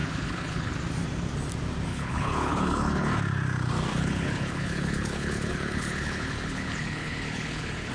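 A motor vehicle engine swells up and fades away about two and a half to three and a half seconds in, over a steady low rumble.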